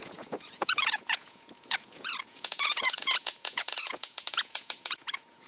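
Footsteps on a gravel path, with repeated high squeaks that glide down in pitch.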